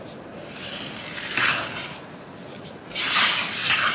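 Wooden spoon stirring glutinous rice flour batter in a plastic bowl: a few slow scraping strokes, with a sharp knock about one and a half seconds in and the loudest stroke near the end.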